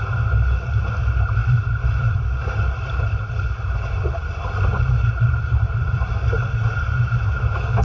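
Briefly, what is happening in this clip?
Heavy wind rumble on the microphone over water rushing and splashing past the hulls of a Farrier Tramp folding trimaran sailing fast through choppy sea, with a few sharp knocks scattered through.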